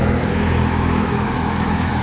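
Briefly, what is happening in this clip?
Road traffic.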